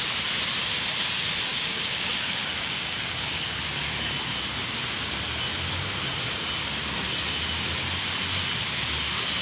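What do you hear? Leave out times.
Steady outdoor ambience: an even, high-pitched hiss that holds unchanged throughout.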